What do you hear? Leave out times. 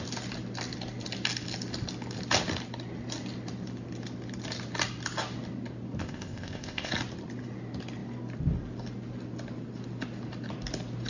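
Bowman baseball card pack wrapper being torn and peeled open by hand, a crimped pack that is hard to open: irregular crinkles and crackles.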